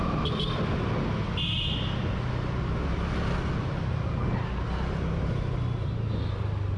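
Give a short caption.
Riding noise from a moving TVS Jupiter scooter in traffic: the scooter's engine running steadily under a continuous low rumble of road and traffic noise.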